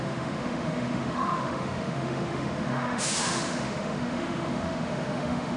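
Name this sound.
light rail train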